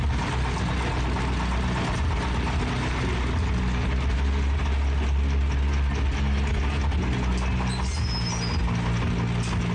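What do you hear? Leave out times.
Small stationary diesel engine driving a Ferris wheel through belts and pulleys, running steadily and noisily.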